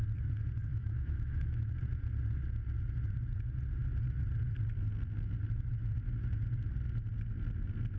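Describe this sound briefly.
Snowmobile engine running steadily at travel speed with a constant drone.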